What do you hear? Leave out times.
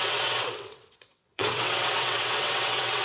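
Personal bullet-style blender, cup pressed down on the motor base, blending a liquid flan mix of milk, eggs and condensed milk.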